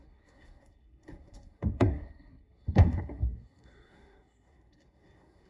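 Heavy knocks of a filter wrench working an oil filter loose in a personal watercraft's engine bay: two loud thumps about a second apart, a smaller one just before them, then faint handling.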